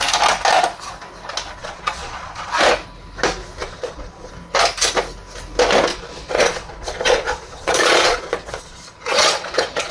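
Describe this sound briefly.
Hard plastic parts of a Bandai space pod model kit being handled: irregular clicks and scrapes as the pod's hinged hatch is swung shut and opened again.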